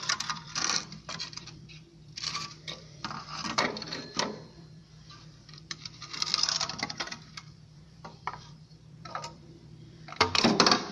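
Flaking rust on a corroded steel window frame being handled and picked at: scattered scrapes, crumbling and small metallic clinks in several bursts, with a sharp click near the end.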